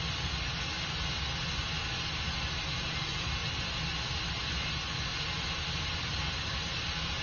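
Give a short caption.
Air supply of a lab fluidized bed blowing up through a column of white powder: a steady hiss over a low hum, unchanging throughout.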